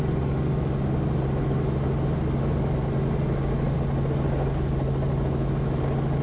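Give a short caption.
Helicopter running steadily in flight: a loud, unchanging drone built on a deep steady hum with higher overtones over a rushing noise.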